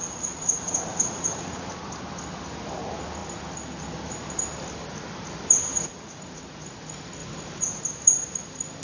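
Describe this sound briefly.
Black redstart nestlings begging at the nest while being fed.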